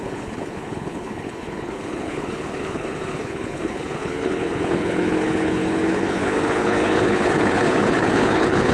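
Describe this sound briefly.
Suzuki Sixteen scooter under way.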